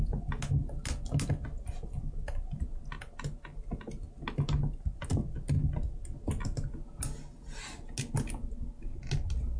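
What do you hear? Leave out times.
Irregular light clicks and taps of figure statue parts being handled and pushed together during assembly.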